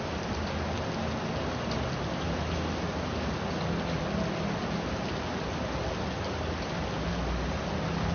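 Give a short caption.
Steady rain falling.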